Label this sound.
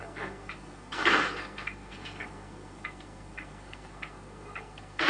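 clock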